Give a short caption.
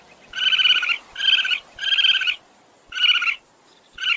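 Raccoon chittering.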